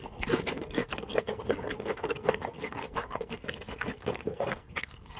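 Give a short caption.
Close-miked eating of black bean sauce noodles and sauce-glazed fried chicken: biting, crunching and chewing.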